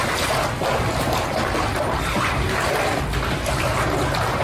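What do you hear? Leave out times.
Wet scrubbing of a moulded plastic car floor mat with a soapy microfibre cloth: irregular rubbing strokes with water sloshing and trickling.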